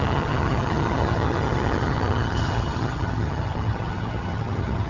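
Steady outdoor background noise of distant road traffic: an even low rumble and hiss with no distinct events.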